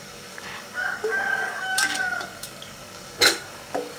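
A rooster crowing in the background, one long held call that falls slightly at its end, about a second in. Two sharp knocks in the aluminium pressure cooker as cut potato pieces go in, the second, louder one near the end.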